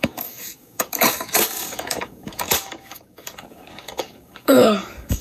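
Sharp plastic clicks and snaps of a toy Nerf blaster being loaded and fired, several in the first three seconds, followed about five seconds in by a short falling vocal sound and a couple of dull thuds.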